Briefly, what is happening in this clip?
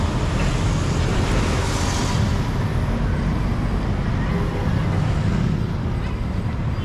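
Steady city road traffic: the continuous noise and low engine hum of passing vehicles.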